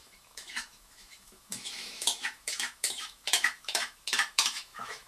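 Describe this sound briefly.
Close-up chewing of a mouthful of canned tuna.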